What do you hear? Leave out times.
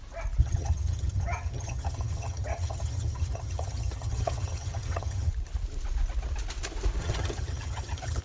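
Pigeons cooing while they feed, with scattered sharp taps and a steady low rumble underneath.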